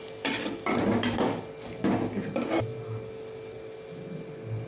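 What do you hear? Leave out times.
A metal spoon scraping and clinking against a metal kadai while stirring chopped carrots and beans.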